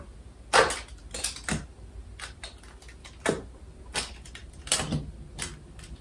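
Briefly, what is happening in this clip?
A steel tape measure being pulled out and let back, giving irregular clicks and short rasping rattles, mixed with a pen scratching on paper.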